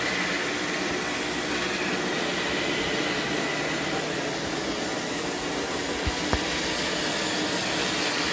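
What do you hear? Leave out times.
iRobot Roomba 690 robot vacuum cleaning carpet: a steady whir of its vacuum motor and brushes with a thin high whine, and a couple of faint ticks.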